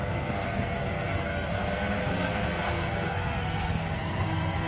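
Paramotor (powered paraglider) engine and propeller running steadily overhead, a constant-pitched buzz.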